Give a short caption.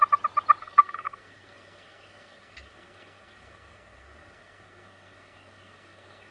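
Turkey calling.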